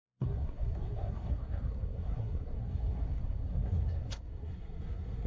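Steady low rumble of a coach's engine and road noise, with one sharp slap of a hand on a sleeping person's face about four seconds in.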